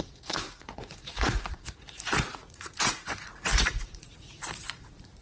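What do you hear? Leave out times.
Soft, airy clay being squeezed and pulled apart by hand, giving a string of sticky crackles and tearing sounds.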